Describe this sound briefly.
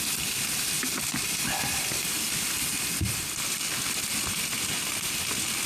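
Lamb cutlets sizzling steadily on a grill over a campfire.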